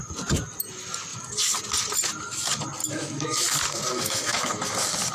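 Pages of a paperback textbook being turned and handled: scattered paper rustles and soft clicks, with a sharper knock about half a second in.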